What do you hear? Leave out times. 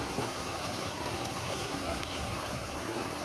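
Shrimp, calamari, peas and tomato sizzling and bubbling in a frying pan while a plastic spoon stirs, with scattered light scrapes and knocks.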